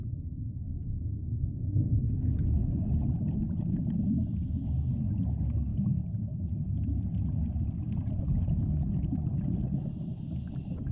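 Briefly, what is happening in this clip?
Muffled underwater ambience picked up through a camera housing: a steady low rumble.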